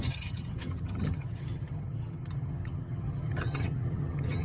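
Electric exhaust cutout valve's motor running, a steady low hum that grows stronger about three seconds in as it drives the butterfly flap open. A few sharp metallic clicks and clinks come from the stainless valve body being handled.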